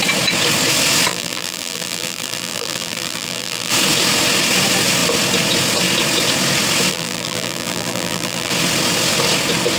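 Diced meat sizzling in a hot stainless steel wok as it is tipped in and stir-fried. The sizzle swells as the meat goes in at the start, with scattered clicks and scrapes from the metal spatula against the wok.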